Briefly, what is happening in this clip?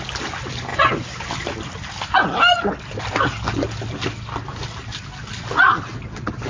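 A pug splashing through shallow water in a paddling pool while making noise at a shark toy. A few short, sharp sounds stand out.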